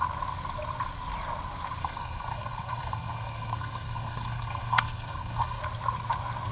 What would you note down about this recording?
Hydrophone in Greverna port, some small motor boat arrives